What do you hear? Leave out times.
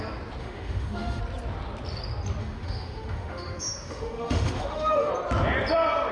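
Basketball game in a gym: a basketball bouncing on the hardwood floor, with sneakers and the indistinct calls of players and spectators echoing in the large hall.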